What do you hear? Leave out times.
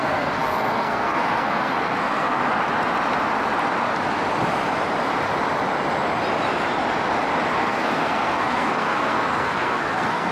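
Steady, even background roar of road traffic mixed with distant jet engine noise, holding the same level throughout.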